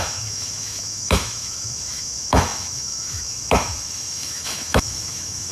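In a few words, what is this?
axe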